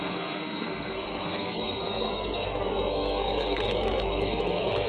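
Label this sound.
diesel locomotive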